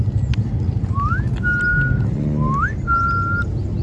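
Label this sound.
whistle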